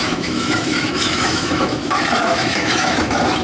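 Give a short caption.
Slotted metal spatula scraping and stirring across the bottom of a stainless steel skillet of thin flour-and-water gravy, metal rasping on metal with the liquid swishing, in repeated strokes that lift the browned bits off the pan.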